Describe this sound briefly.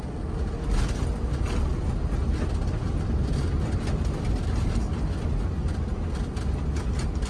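Airbus A330 cockpit noise through touchdown and landing rollout: a steady low rumble with scattered knocks.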